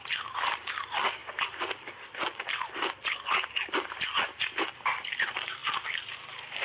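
Refrozen block ice coated in matcha powder crunching between teeth, close-miked: a rapid run of sharp cracking crunches, thickening into a denser grinding crunch near the end as a big bite is taken.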